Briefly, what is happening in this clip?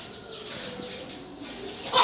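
Caged parrot, a sun conure.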